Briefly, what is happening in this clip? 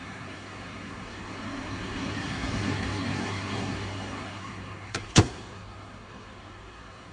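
Merrychef MDM1800 commercial microwave humming steadily.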